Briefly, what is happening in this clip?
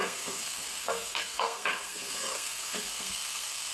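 Chopped onion, tomato and curry leaves sizzling steadily in hot ghee in a frying pan, while a spatula stirs them, scraping and knocking against the pan about fifteen times.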